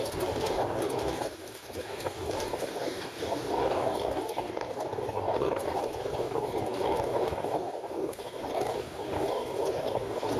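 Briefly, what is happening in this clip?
Open-topped desert safari jeep driving over a rough dirt track, heard from on board.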